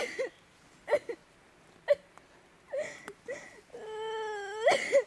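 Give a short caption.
A woman crying: a run of high, wavering sobs and whimpers, two of them long drawn-out wails, with short gaps between.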